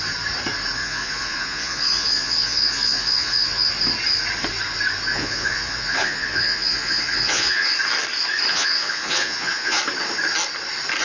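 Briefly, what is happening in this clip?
Crickets chirping in steady pulsed trills.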